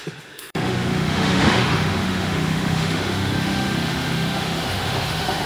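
Fiat Ducato camper van's diesel engine idling steadily. It comes in abruptly about half a second in, after a near-quiet moment.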